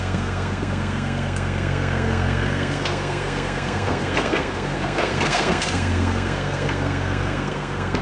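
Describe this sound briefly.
Doosan DX55W wheeled excavator's diesel engine running steadily, its low hum swelling at times as the hydraulics work the arm and bucket.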